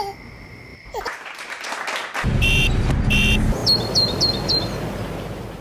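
Two glass bottles clinked together, ringing briefly. About two and a half seconds in, loud traffic noise starts, with two short car-horn toots and then four quick high chirps.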